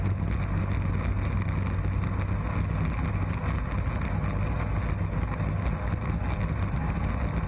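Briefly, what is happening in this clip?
Racing powerboat's engine running hard at speed, a steady loud drone with the rush of the hull through the water.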